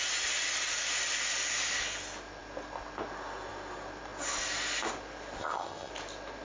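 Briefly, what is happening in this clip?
Breath blown by mouth into the valve of an inflatable vinyl clownfish pool toy.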